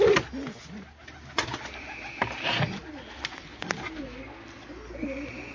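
Domestic pigeons cooing in a loft: a run of wavering, rising-and-falling coos in the second half, with a few sharp clicks in the first half.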